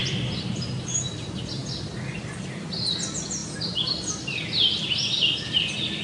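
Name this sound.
bird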